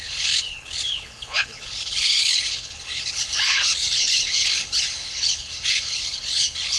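Macaws squawking: repeated harsh calls, the loudest about halfway through and again near the end, over a busy chorus of other birds calling.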